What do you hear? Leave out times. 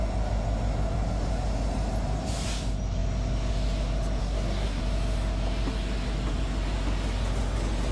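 Union Pacific Big Boy 4014, a 4-8-8-4 articulated steam locomotive, working its train up the Wasatch grade: a loud, steady rush of exhaust and rolling train.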